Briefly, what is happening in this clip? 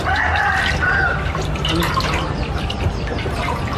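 Water splashing and sloshing as a whole plucked chicken is washed by hand in a metal basin.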